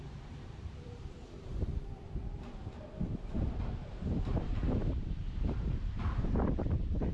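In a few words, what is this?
wind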